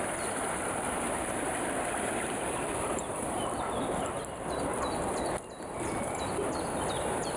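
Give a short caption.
Fast-flowing floodwater of the Weiße Elster river rushing, a steady dense rush broken by a few short dips.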